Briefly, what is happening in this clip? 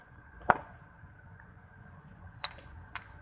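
A cricket bat striking a ball again and again: sharp wooden knocks at irregular intervals, a few much louder than the rest.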